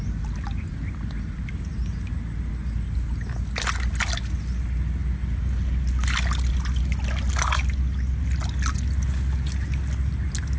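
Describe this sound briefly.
Shallow muddy water sloshing and splashing as hands grope inside a stake-and-brush fish trap.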